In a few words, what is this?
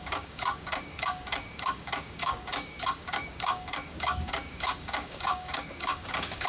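clock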